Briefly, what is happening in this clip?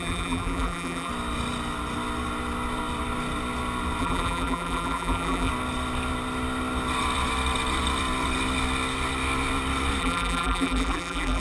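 Kreidler two-stroke moped engine running on the move.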